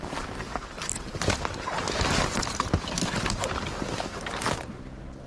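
Footsteps crunching through snow and dry brush on a woodland trail, an irregular string of crunches and cracks of twigs underfoot, thinning out near the end.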